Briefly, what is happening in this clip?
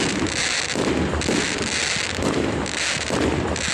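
Aerial fireworks going off in quick succession.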